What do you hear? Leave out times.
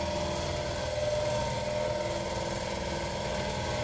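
A machine running steadily nearby, a little loud: an even mechanical hum with several steady tones that doesn't change.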